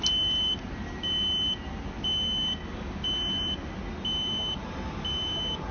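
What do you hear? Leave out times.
Railway fare adjustment machine beeping.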